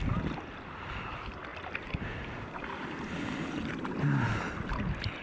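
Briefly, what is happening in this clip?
Ocean water sloshing and lapping against a camera held at the surface, with wind buffeting the microphone.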